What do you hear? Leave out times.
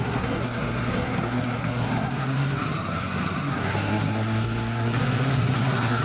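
Jodel D112 light aircraft's piston engine and propeller running at idle shortly after start.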